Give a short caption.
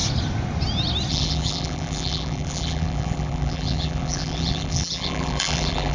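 Many small birds chirping and calling in the trees, over a low steady outdoor rumble.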